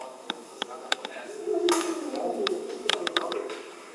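A man's voice over the stage PA making a drawn-out sound that slides down in pitch, among several sharp, irregularly spaced hand claps.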